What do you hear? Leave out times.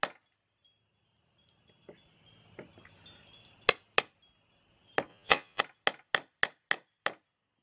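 Claw hammer driving nails into old weathered cedar shingle boards: a few scattered blows.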